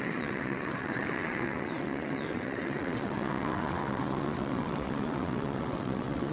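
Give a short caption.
Electric locomotive hauling a freight train of open wagons approaching on the line.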